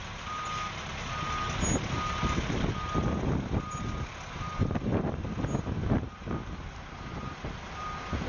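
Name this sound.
backup alarm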